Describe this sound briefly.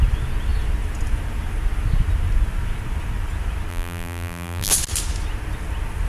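Five shots from a .22 FX Dreamline PCP air rifle with a 700 mm slug liner, shooting 17.5-grain slugs.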